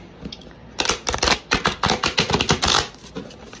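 Rider-Waite tarot cards being thumbed through by hand: a quick run of crisp card snaps lasting about two seconds, starting about a second in.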